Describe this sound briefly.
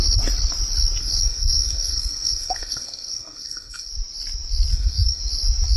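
A chorus of crickets keeps up a steady, fast-pulsing high trill.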